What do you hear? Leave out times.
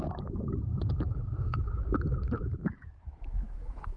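Pool water sloshing, gurgling and splashing against an action camera held at the waterline beside two swimming huskies.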